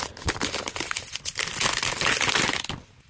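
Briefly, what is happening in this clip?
Crinkly plastic packaging being handled and pulled open.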